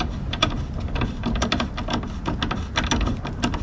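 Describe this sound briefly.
Socket ratchet tightening a Nylock nut onto a roof-rack mounting bolt, its pawl clicking in a rapid, uneven series of sharp clicks as the handle swings back and forth.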